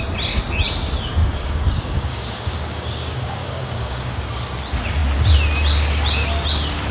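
A bird calls a quick run of four falling whistled notes, once at the start and again about five seconds in, over a steady low rumble.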